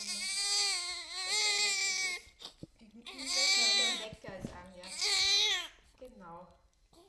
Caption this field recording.
14.09.2008, 23:58 little Franca is born, second cry